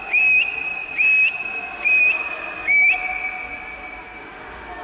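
Four loud whistle blasts in about three seconds, each swooping up into a high steady note, ringing in the pool hall, with the crowd cheering on a swimmer. After about three seconds the whistling stops and the hall's background noise carries on.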